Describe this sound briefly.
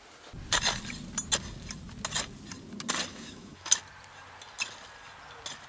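Garden hoe working dry, lumpy soil: the blade chops and scrapes along the row in irregular sharp knocks and clinks, in two busy spells.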